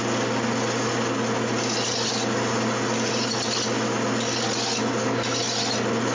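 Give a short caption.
Metal lathe running steadily with a drill bit's shank spinning in the three-jaw chuck, while a flat file is stroked across the shank several times, each stroke a rasping hiss. The file is taking the high spots off the soft, marred drill shank.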